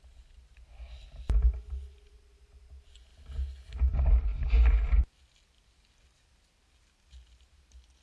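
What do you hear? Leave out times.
Loud, rough rumbling and knocking on a small action camera's microphone.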